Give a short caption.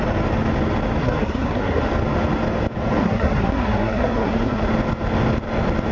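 Motorcycle engine running steadily at highway cruising speed, a constant low hum under heavy wind rush on the camera microphone.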